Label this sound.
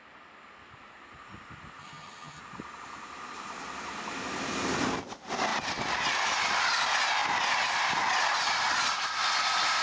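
train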